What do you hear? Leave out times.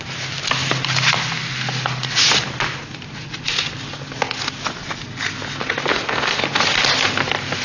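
Paper rustling and crinkling in irregular crackles as a sealed envelope is opened and the letter inside, a will, is taken out and unfolded.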